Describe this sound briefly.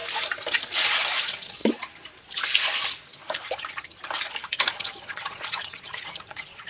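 Hands rubbing and squeezing raw pork in a plastic basin of water, with irregular splashing and dripping.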